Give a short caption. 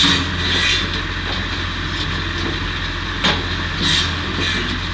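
Posch SmartCut 700 firewood saw running steadily off the tractor.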